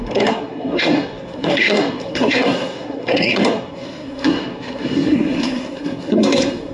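Door lock parts being worked by hand: a string of irregular clicks, knocks and rattles, about one every half second to second, with a louder knock near the end.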